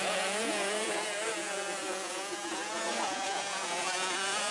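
Several motocross bike engines revving at once, their pitches rising and falling as the throttles open and close.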